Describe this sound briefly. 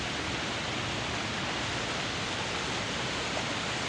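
Water pouring over a weir in full flood: a loud, steady rushing roar with no let-up.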